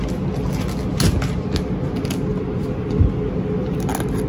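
Wrapper of an Upper Deck hockey card pack being handled and torn open: a few short crinkles and clicks, spread out over a few seconds, over a faint steady hum.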